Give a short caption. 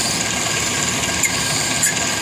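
Hardinge DV-59 lathe running with flood coolant pouring while a twist drill bores into grade 5 titanium bar, a steady cutting and splashing noise with a few short, sharp squeaks from the drill at irregular intervals.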